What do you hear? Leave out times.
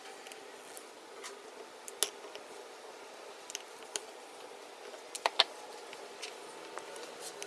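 Small plastic and metal parts of a KWA KRISS Vector gas-blowback airsoft gun handled and set down on a cutting mat.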